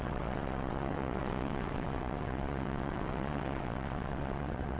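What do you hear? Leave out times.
Paramotor engine and propeller running steadily in cruise flight, heard close up from the pilot's harness, with a deep wind rumble on the microphone.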